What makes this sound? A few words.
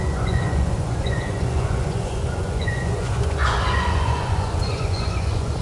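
wild turkey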